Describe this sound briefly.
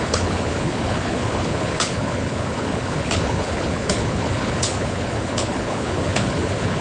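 Shallow stream rushing steadily over rocks, with sharp chops of a machete blade on a thin branch.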